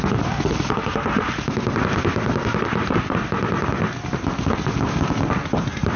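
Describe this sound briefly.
Paintball markers firing in rapid strings, several at once.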